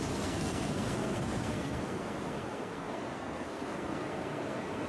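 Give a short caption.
Sea surf washing over a rocky shore and concrete slipway, with wind on the microphone.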